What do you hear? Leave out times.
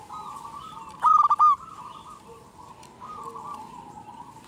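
Zebra dove (perkutut) cooing.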